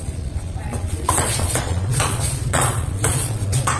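Table tennis rally: the ball clicks sharply off the paddles and the tabletop in an even run of hits, about two a second, starting a little over a second in.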